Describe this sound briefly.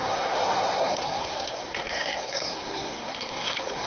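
Light clicks and taps of hands handling a rice cooker's thin metal outer shell and the wiring and switch parts inside it, a few sharp clicks spread through.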